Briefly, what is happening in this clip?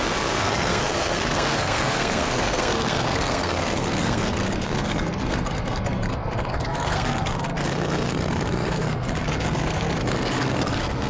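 Street car's engine and road noise heard from inside the cabin during a lap of a racing circuit, picked up by an over-sensitive microphone that makes it sound distorted.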